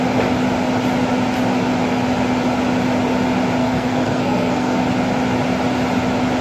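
Steady machine hum with one constant low tone, unchanging throughout.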